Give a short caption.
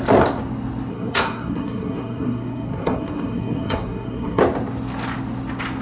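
Scattered knocks and clicks of potentiometers being handled against a metal amplifier chassis.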